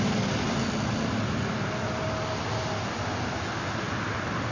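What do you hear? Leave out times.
Road traffic on a hill road.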